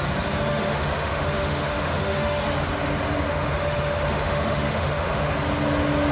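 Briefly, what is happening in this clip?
Liebherr 746 crawler dozer's diesel engine running under load, growing louder as the machine comes closer.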